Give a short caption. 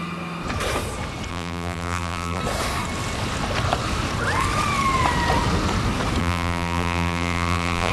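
Orca (killer whale) calls.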